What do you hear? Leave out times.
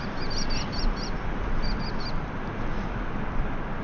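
Wind buffeting the microphone, a steady rushing noise with gusty low rumble. A small bird calls in short runs of high chirps, several times.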